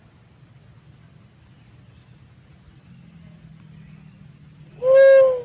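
Pink-headed fruit dove giving a single cooing note about four and a half seconds in, under a second long and falling slightly in pitch as it ends, over a faint steady high-pitched hiss.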